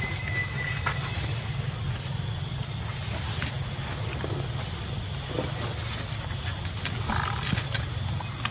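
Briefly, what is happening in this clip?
A steady, high-pitched insect chorus drones without a break, with faint clicks and rustles here and there.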